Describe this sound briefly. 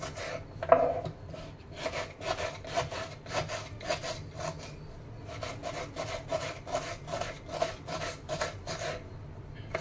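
Knife chopping a small onion on a wooden chopping board.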